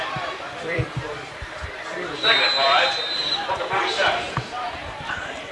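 Voices shouting from the sideline and stands at a football game, with a single steady whistle blast about two seconds in lasting about a second. A few short low thumps are scattered through it.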